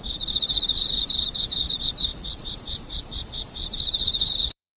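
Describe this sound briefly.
A composed insect soundscape played back as a sample: insects sing in a rapid, pulsing, cricket-like trill with steady high-pitched chirring above a faint hiss.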